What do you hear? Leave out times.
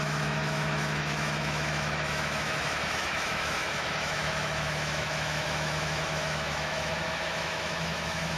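Large John Deere tractor's diesel engine running steadily under load while it pushes and compacts chopped green rye on a silage clamp.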